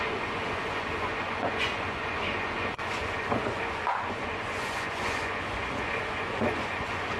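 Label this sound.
spatula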